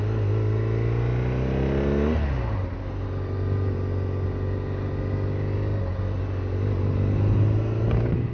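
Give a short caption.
BMW R 1200 GS boxer-twin motorcycle engine running under way.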